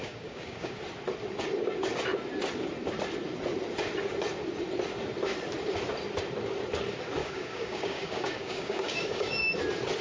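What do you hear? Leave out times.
Passenger coaches of a moving train heard from an open carriage window.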